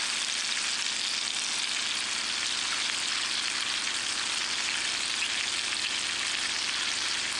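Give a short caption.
Steady sizzling of an ajillo cooking in a cast-iron skillet over charcoal.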